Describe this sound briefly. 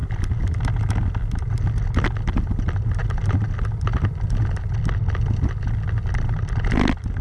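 Bicycle and handlebar-mounted camera rumbling and rattling continuously over cobblestones, a steady low drone full of fine ticks.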